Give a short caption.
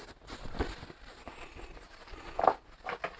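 A cardboard parcel being opened and handled by hand: irregular rustling, crinkling and tearing of cardboard and packing, with scattered small knocks.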